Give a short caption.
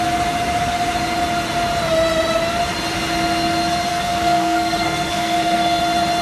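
Electric high-speed floor polisher (C8) running steadily on wet concrete, its motor giving a loud, even whine with a rushing hiss.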